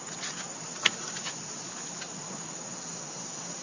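Steady high-pitched drone of insects, with one sharp click about a second in and a few fainter clicks and taps.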